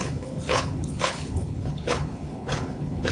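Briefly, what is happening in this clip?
A person chewing a mouthful of stir-fried egg noodles, faint.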